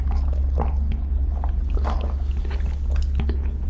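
Close-miked mouth sounds: sipping a drink through a straw, then chewing and swallowing, with small wet clicks over a steady low hum.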